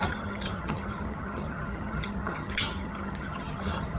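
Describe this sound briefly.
Close-up eating sounds: chewing and fingers working rice and curry on metal plates.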